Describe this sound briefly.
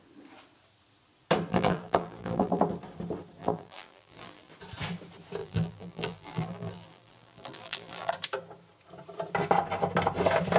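Knocks, scrapes and rustling of hands fitting a plastic enclosure against a fibreglass-lined cabinet wall and pushing its cables through, in stretches broken by short pauses.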